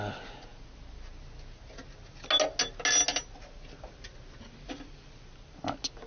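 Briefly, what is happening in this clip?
Metal hand tools clinking and clicking against lawnmower engine parts during reassembly.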